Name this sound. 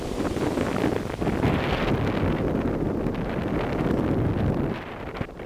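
wind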